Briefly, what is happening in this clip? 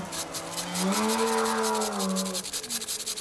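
Stiff bristle chain brush scrubbing a motorcycle drive chain wet with chain cleaner.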